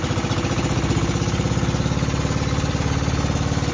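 Small engine running with a fast, even chug, getting louder about a second in.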